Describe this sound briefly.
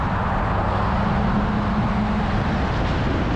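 Steady road noise of a vehicle driving at freeway speed: tyre and wind rumble. A low hum comes in and fades out a few times.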